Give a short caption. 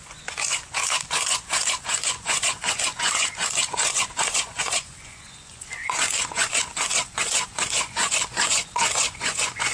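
Rapid, rhythmic scraping as a hand rubs and grinds spice seeds against the rough inside of an unglazed clay bowl.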